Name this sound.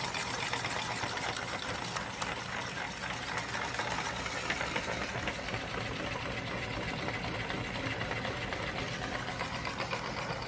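meat grinder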